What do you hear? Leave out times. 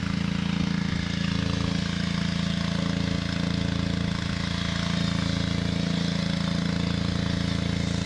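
Gas pressure washer engine running steadily while the foam cannon sprays water and foam with a hiss.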